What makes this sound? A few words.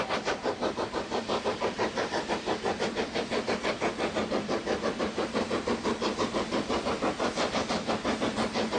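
steam train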